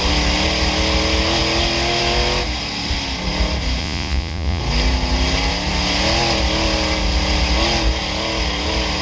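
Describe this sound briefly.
Midwest Modified dirt-track race car's V8 engine heard from inside the car at race pace.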